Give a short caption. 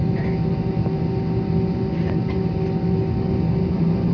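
Jet airliner's engines heard from inside the passenger cabin while on the ground.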